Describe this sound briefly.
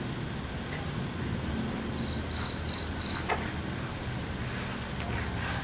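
Chicken clucking.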